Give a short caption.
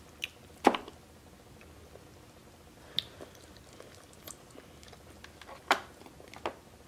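A person eating a seafood boil by hand: quiet chewing, with scattered sharp clicks and taps as food is pulled apart and picked from a glass bowl.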